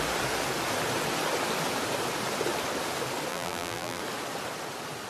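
Small river waterfall pouring into a rock pool: a steady rush of water that slowly fades out.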